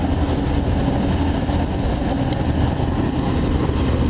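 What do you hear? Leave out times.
Solent Flyer hovercraft's engines, lift fans and twin ducted propellers running on the pad.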